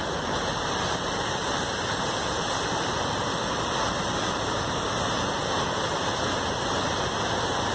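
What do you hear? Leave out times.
Fast river water rushing and churning through a standing surf wave: a steady, unbroken rush of whitewater.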